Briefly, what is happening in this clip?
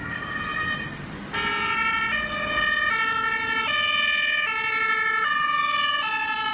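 Ambulance two-tone sirens (German Martinshorn) stepping back and forth between a high and a low note. At times two sirens sound out of step with each other, over the road noise of passing vehicles.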